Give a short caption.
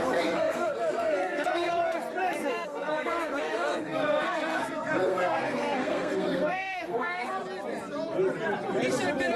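Crowd of many voices talking and shouting over one another at once, a dense, unbroken babble of chatter.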